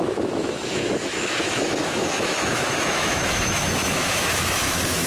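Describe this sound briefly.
Twin turboprop engines of a de Havilland Canada DHC-6 Twin Otter running on approach and landing, with a high whine that glides down in pitch as the aircraft passes. Heavy wind buffeting on the microphone runs throughout.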